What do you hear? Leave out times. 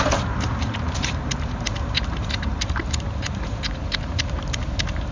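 Kitten lapping liquid from a bowl.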